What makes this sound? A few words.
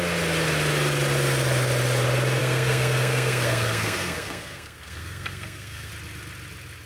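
engine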